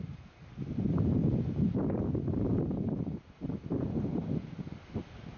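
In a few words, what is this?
wind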